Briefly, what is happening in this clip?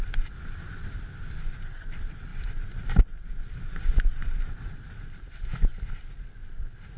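Mountain bike ridden over a rocky trail: a continuous rumble and rattle of tyres, frame and handlebars over stones, broken by many sharp knocks from harder hits.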